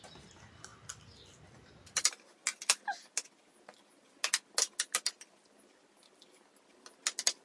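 Metal spoons clicking and clinking against plates of rice while eating, in scattered sharp clicks, several in quick clusters.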